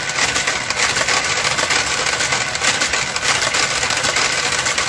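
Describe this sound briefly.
Brother KG-93E garter carriage running along a knitting machine's needle bed: a steady motor whir with frequent irregular clicks from the needles.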